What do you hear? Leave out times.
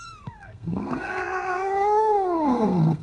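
Domestic cat meowing.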